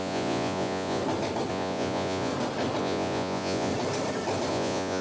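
Vekoma mine train roller coaster rolling along its track: a steady loud rumble of the wheels with rattling and clattering of the cars.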